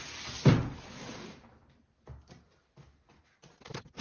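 A heavy cardboard box holding a drill press is tipped over and set down on a wooden workbench: cardboard scraping, then one heavy thud about 0.5 s in. Light clicks and scrapes follow from about two seconds in as a box cutter works at the packaging tape.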